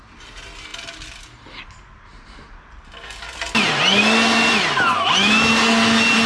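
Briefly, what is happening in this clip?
Metal parts and hand tools clicking and knocking as a UTV's stock air intake is taken apart.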